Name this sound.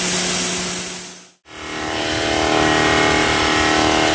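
power tool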